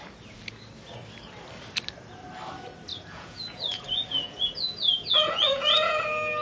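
Caged Trinidad bullfinch singing: a run of quick, high, falling whistled notes that starts about two and a half seconds in and grows louder. Near the end a long, lower held call comes in under the last notes.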